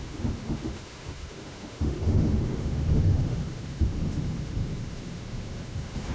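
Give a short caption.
Thunderstorm: steady rain under continuous low rumbling thunder.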